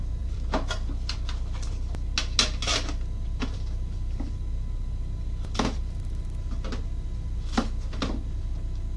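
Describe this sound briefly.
Scattered clicks, taps and rustles as a sealed trading-card box is cut open and its pack and cards are handled, over a steady low hum.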